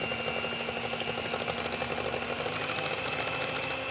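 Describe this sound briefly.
Electric hand mixer running, its beaters whipping hot gelatin-sugar syrup into marshmallow in a plastic bowl.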